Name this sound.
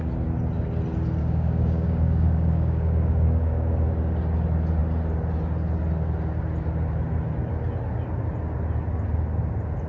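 engine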